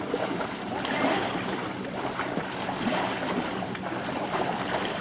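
Shallow water splashing and sloshing around legs as several people wade through it, with small irregular splashes.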